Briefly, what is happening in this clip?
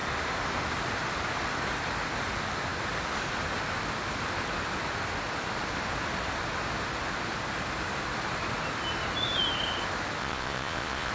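A steady rushing wash of outdoor noise, like surf or a distant road.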